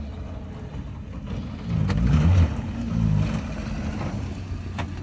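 Maruti Suzuki WagonR's petrol engine revving as the hatchback is driven over rough dirt, its pitch rising and falling a couple of times through the middle.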